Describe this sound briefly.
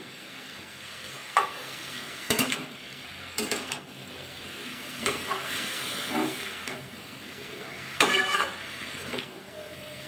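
Metal spatula scraping and knocking irregularly against a metal kadai as shredded ash gourd is stirred and mixed, over a steady sizzle of the vegetable frying in oil.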